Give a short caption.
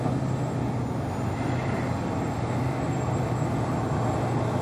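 Diesel engines and hydraulics of large hydraulic excavators (a Komatsu PC1250 and a Caterpillar 385) working in a pit, with articulated dump trucks, as a steady heavy rumble that grows gradually louder.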